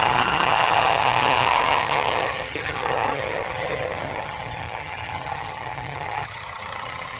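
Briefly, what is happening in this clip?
David Brown 1490 tractor's four-cylinder diesel engine running steadily as the tractor drives.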